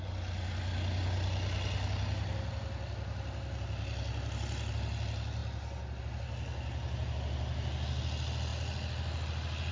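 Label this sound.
freight train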